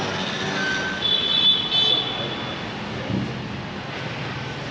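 City street traffic, a steady hiss of vehicles. A brief high-pitched squeal cuts in about a second in, and a short low thump follows about three seconds in.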